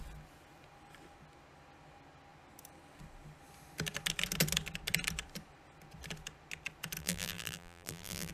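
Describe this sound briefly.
Typing on a computer keyboard.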